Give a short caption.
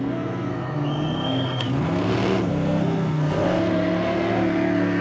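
Trophy Truck Spec off-road race trucks passing one after another, their engines revving hard with the throttle rising and falling.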